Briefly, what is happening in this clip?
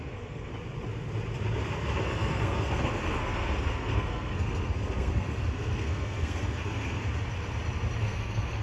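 Arriva Alstom Coradia LINT diesel railcar running into the station.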